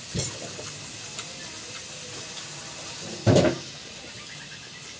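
Eating noises from a man chewing boiled squid: two short, wet mouth sounds, the second about three and a half seconds in and much louder, over a steady hiss.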